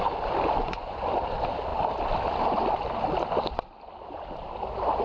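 Shallow river water rushing over a gravel riffle, with splashing as a man wades through it pulling an inflatable canoe. The rush drops suddenly about three and a half seconds in and builds back.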